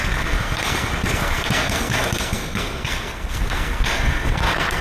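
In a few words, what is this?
paintball marker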